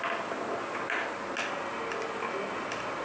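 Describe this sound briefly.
Three small, sharp clicks of a precision screwdriver and metal parts being handled while a tiny screw is undone on an iPhone 4's logic board.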